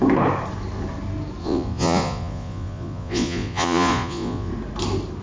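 About five sharp knocks and clunks of hands and a tool working a fitting on the front panel of a Soprano laser machine's casing. The loudest comes just before four seconds in.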